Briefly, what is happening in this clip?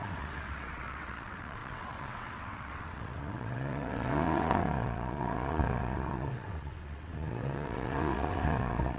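Mercedes-AMG S63's twin-turbo V8 revved repeatedly while the car stands still, heard through a modified sport exhaust: about a dozen throttle blips that rise and fall over a steady running note.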